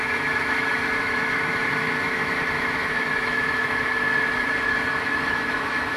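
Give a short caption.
Lagun FCM 152 milling machine running, a steady mechanical whine of several constant tones over a hum.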